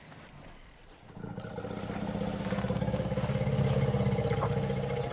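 African elephant rumbling: a low, pulsing call that starts about a second in, swells and then eases off.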